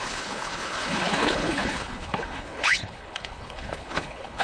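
Shallow creek water rushing past a canoe running a swift. A short rising squeak comes about three seconds in. After it the sound is quieter, with a few light knocks and splashes.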